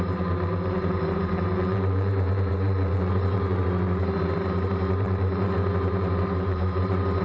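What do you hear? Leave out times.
DJI Phantom quadcopter's motors and propellers whirring steadily, heard from the camera on board the drone. The pitch wavers slightly now and then as the drone manoeuvres.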